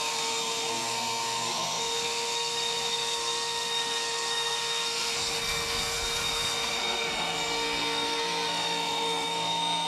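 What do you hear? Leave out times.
Router spindle of a small NextWave Piranha CNC router running with a steady high whine while its bit mills 3/4-inch PVC trim board.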